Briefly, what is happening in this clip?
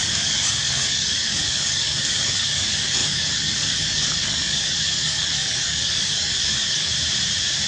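Steady chorus of forest insects, a high buzzing drone that holds at one level without letting up, over a low rumble.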